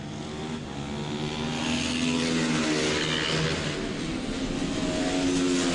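Several supermoto racing motorcycles passing at race pace, their engines revving up and down through corners and gear changes. The sound grows louder, peaking about five and a half seconds in as the bikes come closest.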